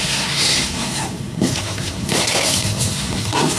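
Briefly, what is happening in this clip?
Hands digging through loose polystyrene packing peanuts in a cardboard box, the foam pieces rustling against each other.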